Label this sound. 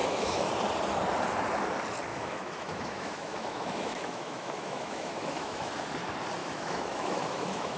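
sea waves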